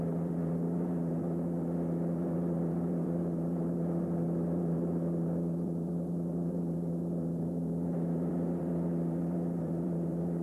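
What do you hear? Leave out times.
Cabin drone of a Beechcraft King Air 200's twin Pratt & Whitney PT6A turboprops and propellers in level flight: a steady, even hum with several held tones that never change pitch.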